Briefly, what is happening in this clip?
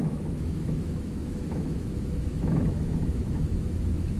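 Steady low rumble of wind and fast-moving river water around a boat.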